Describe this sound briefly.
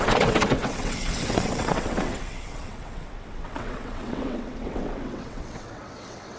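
Knolly Delirium mountain bike's tyres rolling and skidding over loose forest dirt, in about five separate surges of crunching trail noise.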